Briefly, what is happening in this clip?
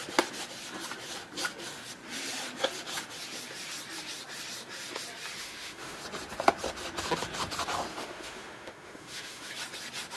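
Cotton cloth rubbing and wiping over shell cordovan leather shoes and along their sole edges: a continuous dry scuffing with small clicks from the handling.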